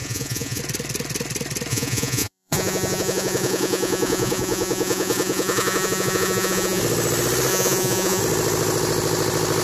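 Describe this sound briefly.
Ursus 1014 four-cylinder diesel tractor engine running with the rocker cover off, so the valvetrain is exposed.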